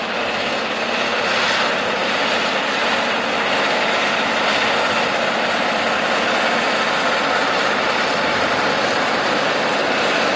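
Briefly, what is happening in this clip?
John Deere 9R-series four-wheel-drive tractor's diesel engine running under heavy load while pulling a chisel plow through the soil.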